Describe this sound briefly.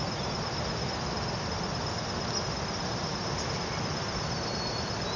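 Outdoor field ambience.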